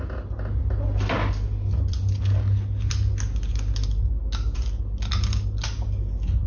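Hands sectioning hair and handling hair clips: a scattering of irregular clicks and rustles, the loudest about a second in, over a steady low hum.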